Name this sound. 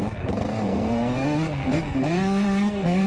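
dirt bike engine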